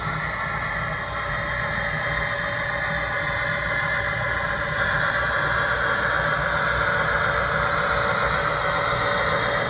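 Model FP45 diesel locomotive and its passenger cars running along the track: a steady whir and rattle of the motor and wheels on the rails, growing louder as the train passes close by and loudest near the end.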